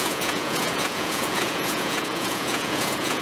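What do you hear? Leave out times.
Fully mechanical butter portion filling, forming and wrapping machine running at production speed: a loud, continuous, dense clatter of its mechanism folding and wrapping the packets.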